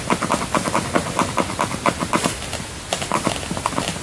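Light, quick clicking taps of a white Barry M nail art pen's tip being pressed down again and again, about five a second, thinning out to a few scattered clicks after about two and a half seconds.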